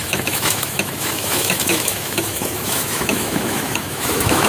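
Footsteps and rustling of people walking through grass and leaf litter, with irregular crackles and light thuds.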